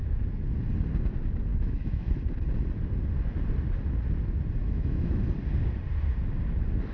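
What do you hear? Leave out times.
Wind buffeting the microphone of a helmet- or harness-mounted action camera in paraglider flight: a loud, steady low rumble.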